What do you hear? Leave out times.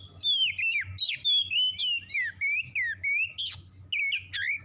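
Oriental magpie-robin singing loud phrases of quick, varied whistled notes.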